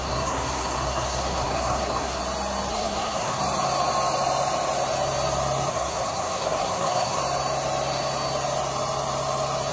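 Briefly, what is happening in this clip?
Handheld electric spray gun running steadily, its small motor blowing out wood preservative, with a constant high whine over a rushing noise.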